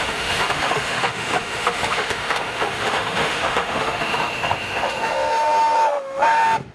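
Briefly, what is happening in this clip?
Steam train rolling past: a steady rush with irregular clatter of carriage wheels on the rails.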